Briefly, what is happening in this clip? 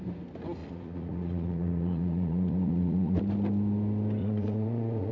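Car engine and road noise heard from inside the cabin while driving.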